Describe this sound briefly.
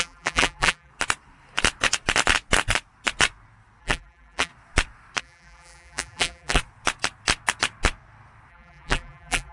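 A 'magic whip' ground firework going off: a long, irregular string of sharp pops and cracks, some in quick clusters, over a hissing burn.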